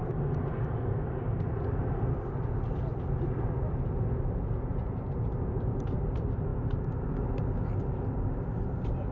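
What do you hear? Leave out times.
Airbus A330-200 twin-engine jet airliner at take-off power climbing away.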